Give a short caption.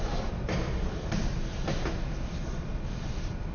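Sewer inspection camera being pushed along the line.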